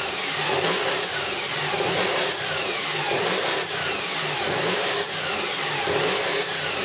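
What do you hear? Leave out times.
Mercedes-Benz W165's supercharged 1.5-litre V8 running steadily while the car stands still, loud and even throughout.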